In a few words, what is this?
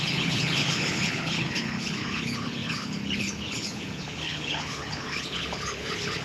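rooster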